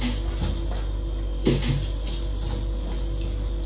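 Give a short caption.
Steady low hum with four light knocks or taps spread through it.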